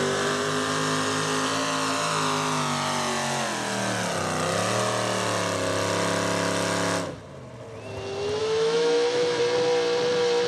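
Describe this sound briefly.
V8 engine of a hot rod pulling tractor running at full throttle while dragging a weight sled.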